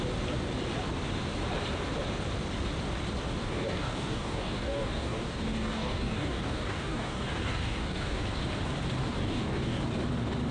Berlin: Vermessungspunkt Maybachufer / Bürknerstraße - Klangvermessung Kreuzkölln ::: 22.08.2012 ::: 02:41